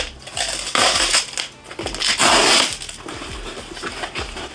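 Cardboard shipping box being torn open by hand: several loud ripping tears in the first three seconds, the last one the longest, then quieter handling of the box.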